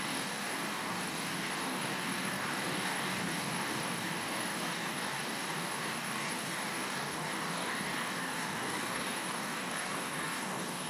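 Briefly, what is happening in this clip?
Fire engines' diesel engines running steadily in the street, a constant even noise with no siren.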